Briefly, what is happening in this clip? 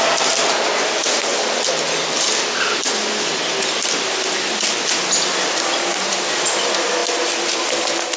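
Brush and vines rustling as they are pulled, with small snaps.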